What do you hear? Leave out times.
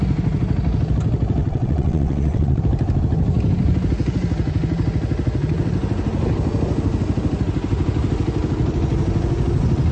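Off-road vehicle engine revving hard while climbing a sand dune.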